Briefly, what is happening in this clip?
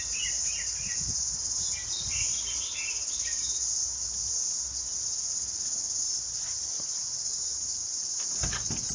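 Steady, high-pitched chorus of insects trilling.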